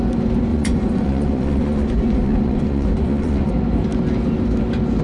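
Cabin noise of an Airbus A321 rolling out on the runway after landing: a steady rumble of the engines and the wheels on the runway, with a low hum. A single sharp click about half a second in.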